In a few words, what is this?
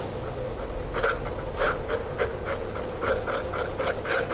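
epoxy mixing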